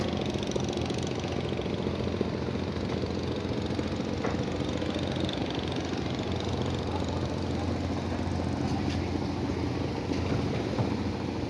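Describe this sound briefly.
Passenger riverboat's diesel engine running steadily.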